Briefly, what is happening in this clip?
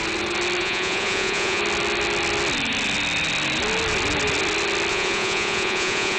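The motors and propellers of an Eachine H8C mini quadcopter whine steadily, heard up close from its onboard camera.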